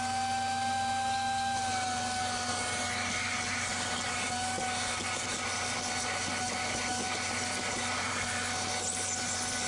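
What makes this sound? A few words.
vacuum cleaner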